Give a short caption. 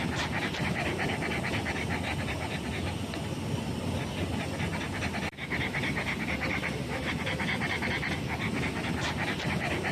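Pug panting with its tongue out: faint, quick, steady breaths.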